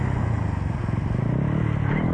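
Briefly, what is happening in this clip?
Yamaha sport motorcycle engine, heard from the rider's seat. It revs up again and again in rising sweeps, each falling back at a gear change or as the throttle eases.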